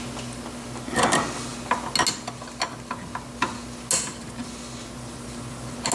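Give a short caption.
Metal clicks and clinks of a 9/16 flare-nut wrench working a steel brake line fitting tight at a brake master cylinder.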